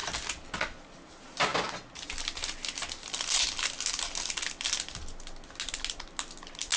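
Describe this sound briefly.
A hockey-card hobby box being opened by hand: shrink-wrap plastic crinkling.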